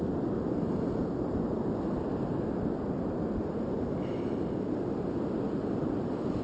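Steady low wind noise rumbling on a GoPro Hero 2's microphone, an even rush with no let-up.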